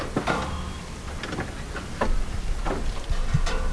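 Scattered light knocks and scrapes of a cable being handled and fed along under a ute's chassis, with a low rumble coming in a little past halfway.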